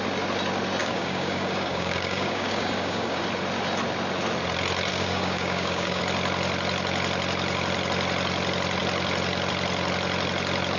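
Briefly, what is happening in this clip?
Engine-driven welding generator running steadily.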